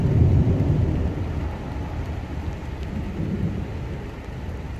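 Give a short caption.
Thunderstorm: steady rain with rumbling thunder.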